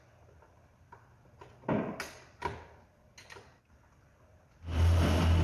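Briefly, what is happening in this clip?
A few short metallic clicks and knocks as a Y-shaped socket wrench works the throttle body bolts loose.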